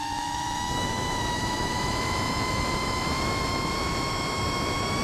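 DJI FPV drone's motors and propellers whining in flight, heard from a camera mounted on the drone: a steady high whine with many overtones that rises slowly in pitch, over a rushing noise.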